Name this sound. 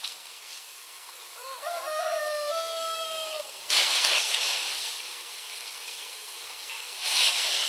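wind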